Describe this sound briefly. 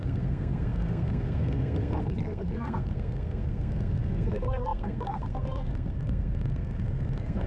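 Steady low engine and road rumble inside a Tempo Traveller passenger van moving through city traffic. Voices talk intermittently over it.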